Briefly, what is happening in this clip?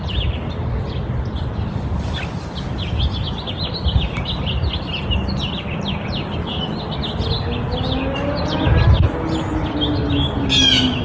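Small birds chirping busily over a low background haze.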